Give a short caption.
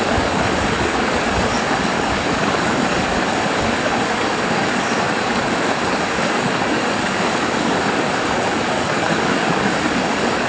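Small stream pouring over a low stone weir and splashing down over rocks: a steady, even sound of running water.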